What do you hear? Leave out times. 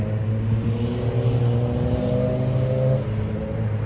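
Street traffic with a steady low rumble.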